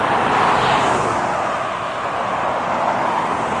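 A car passing on the highway close by: tyre and road noise swells to its loudest about a second in, then slowly fades.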